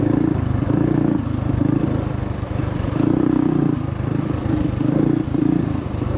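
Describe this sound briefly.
Mini bike's single-cylinder Predator 212cc Hemi engine running under load on a dirt trail ride, its note rising and falling with the throttle, with scattered clatter from the bike over rough ground.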